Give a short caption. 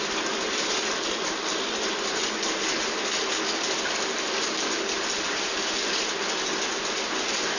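N gauge model freight train running past: a steady hum under a fast, irregular patter of small clicks as its wheels cross the rail joints and points.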